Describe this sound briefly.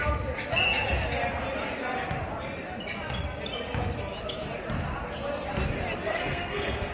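A basketball bouncing on a wooden gym floor, repeated low knocks echoing in a large sports hall, under the voices of players and spectators.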